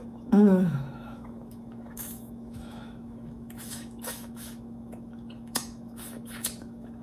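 Close-up mouth sounds of eating stewed turkey neck bones: scattered wet smacks and clicks of chewing and lips. A short, falling "mmm" of enjoyment comes about half a second in and is the loudest sound. A steady low hum runs underneath.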